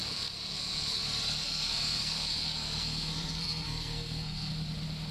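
Old Dodge motorhome's engine running as it drives slowly past, a steady low drone that grows louder as it comes close; the engine has an odd, strange sound.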